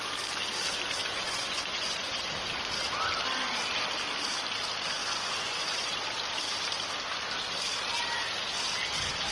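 Steady rushing hiss like running water, with faint distant voices now and then.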